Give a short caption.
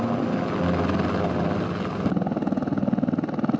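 Bell AH-1Z Viper attack helicopter at a low hover, its turbine engines whining steadily under a rapid beat of rotor blades.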